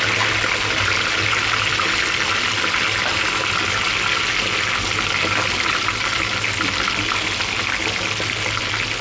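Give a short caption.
Hot oil sizzling and crackling steadily around a whole fish frying in a pan.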